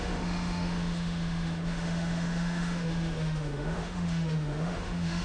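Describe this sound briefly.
Classic Mini race car's engine heard from inside the cabin, pulling hard through the gears.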